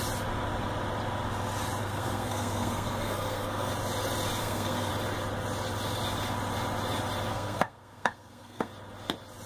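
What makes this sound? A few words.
wood lathe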